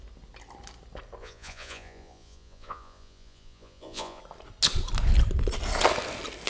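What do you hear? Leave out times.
Close-miked crunching and chewing of raw basmati rice grains.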